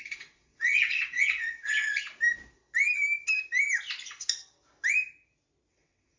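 A bird calling in a rapid run of short chirps and whistled notes, most of them sliding up and then holding. It starts about a second in and stops about a second before the end.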